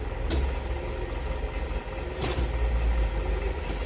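A steady low hum underneath, with a short sharp tick about half a second in and a soft rustle of clothing being handled near the middle.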